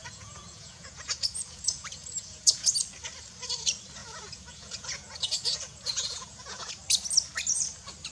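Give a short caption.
Newborn baby macaque crying in short, high-pitched squeals and shrieks, repeated in clusters, while being dragged over dry leaves by its mother.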